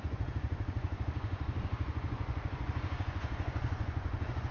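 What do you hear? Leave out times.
Suzuki GSX-R motorcycle engine idling steadily.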